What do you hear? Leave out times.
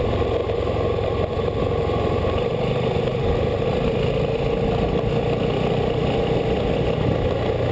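Old motorcycle's engine running at road speed under the rider, mixed with constant wind rush on the camera.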